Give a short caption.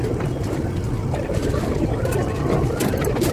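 Steady low rumble of outdoor background.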